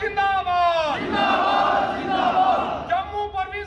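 A man shouts a slogan. A crowd of men shouts the response back in unison, and he calls out again near the end: call-and-response protest chanting.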